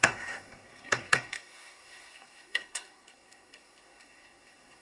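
A few sharp kitchen clicks and clinks: one about half a second in, a pair close together soon after, then two lighter ticks around the middle, from a ladle against the metal flan mould and the oven's control dial being turned.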